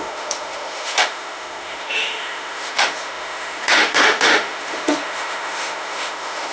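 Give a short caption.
Sharp knocks and taps on an aluminium window frame as it is assembled, some in quick runs of about four strikes and others single.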